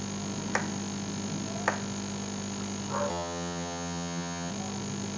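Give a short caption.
Steady low electrical mains hum in the recording.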